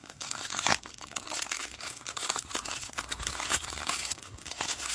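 Clear plastic wrapping crinkling in irregular bursts as hands pull it open around a toy autorickshaw, with one sharp crack about a second in.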